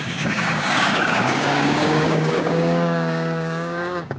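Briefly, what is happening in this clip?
Skoda Fabia Evo Rally2 car's 1.6-litre turbocharged four-cylinder engine at full throttle as the car passes on a snowy road. The engine note climbs and drops several times with the gear changes.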